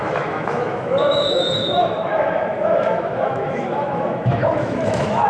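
Voices calling out across a large, echoing indoor hall during football drills, with a brief high whistle tone about a second in. Near the end come sharp thuds of padded players colliding.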